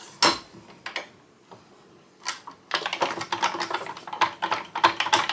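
Manual stack paper cutter with its clamp being tightened down on a paper stack: scattered clicks and knocks, then a dense run of clicking and rattling through the second half.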